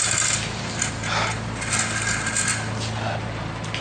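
Small metal objects clinking and jingling: a bright clattering burst right at the start, then two more rounds of clinking about a second and two seconds in, over a faint steady hum.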